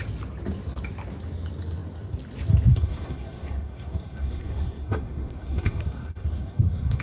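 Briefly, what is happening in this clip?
Metal forks clinking and scraping against dinner plates as people eat.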